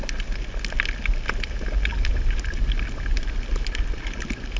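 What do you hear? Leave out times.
Underwater sound of a snorkeler's camera gliding over a coral reef: a steady low water rumble with scattered sharp clicks and crackles, a few of them much louder.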